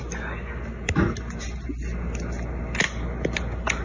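A few sharp clicks and knocks of handling at a hotel room door, the loudest about three seconds in, over a steady low room hum.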